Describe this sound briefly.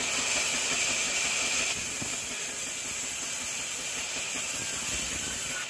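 Diesel-powered band sawmill running, its blade cutting lengthwise through a wooden log with a steady high hiss over the low hum of the engine.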